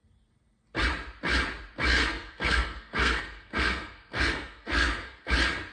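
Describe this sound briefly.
Food processor motor pulsed in short bursts while mixing butter-and-flour pie dough as water and vodka are poured in.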